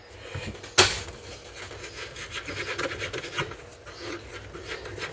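Long screwdriver working a screw in a chainsaw's handle: faint scraping and small clicks of metal on metal, with one sharper click about half a second in.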